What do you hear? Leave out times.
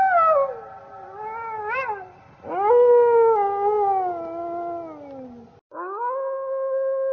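Wolf howling: long calls that slide down in pitch, with a short rising yelp between them.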